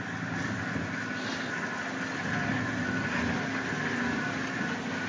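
Open safari vehicle's engine running steadily as the vehicle drives through a shallow water crossing over flat rock.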